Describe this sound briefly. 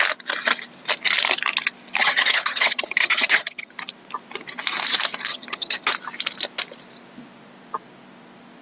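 A foil trading-card pack wrapper crinkling and tearing as it is ripped open by hand.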